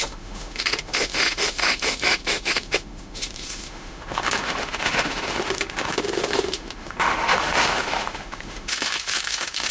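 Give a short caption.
Cooking handling sounds.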